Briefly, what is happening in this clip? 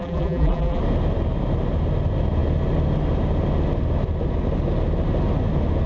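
Steady helicopter engine and rotor noise.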